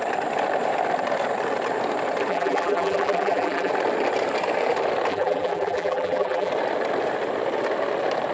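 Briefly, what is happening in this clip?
A convoy of plastic toy dump trucks rolling over gravel and dirt, their plastic wheels and bodies making a steady rattling clatter that never stops.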